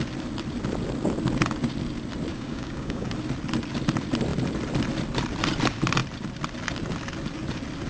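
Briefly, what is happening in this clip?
Mountain bike riding over a rough dirt trail: steady low rumble of wind and rolling on the camera microphone, with scattered sharp clicks and knocks from jolts over the ground.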